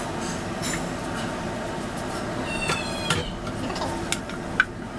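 Steady rushing background noise with a few clinks of metal cookware: one ringing clink about three seconds in, then a few sharper ticks.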